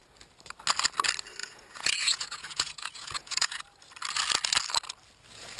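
Dry leaves, twigs and branches crunching and scraping in irregular bursts as someone pushes through thick undergrowth.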